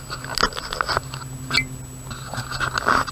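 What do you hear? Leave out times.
Scraping, crunching handling noise right at the microphone, with scattered sharp clicks, as a camera is fitted and adjusted on a metal detector's shaft.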